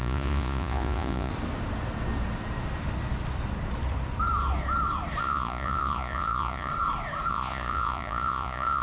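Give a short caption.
Street traffic rumbling, swelling as a heavy vehicle passes.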